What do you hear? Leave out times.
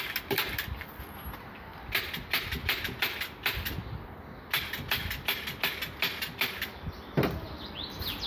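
Upholstery staple gun firing staples in several quick runs of sharp clicks, fastening fabric to a sofa frame.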